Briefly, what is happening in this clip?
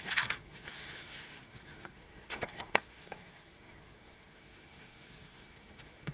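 A sheet of paper being picked up, folded and handled.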